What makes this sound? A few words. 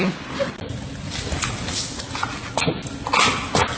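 dog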